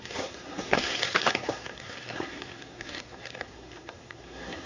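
Paper rustling and crinkling as a thin paperback cookbook is handled and its pages are turned. The rustles come thickest in the first second and a half, then fainter, scattered ones follow.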